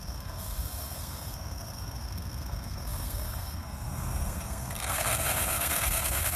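Steam from a Cotswold Heritage Perseus model steam engine setup: a faint steady hiss, then about five seconds in a much louder steam hiss starts suddenly and keeps going as steam is let out.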